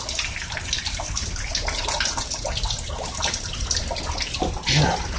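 Rain falling outside, heard from indoors as a steady hiss of many small, irregular ticks, with one brief louder bump about four and a half seconds in.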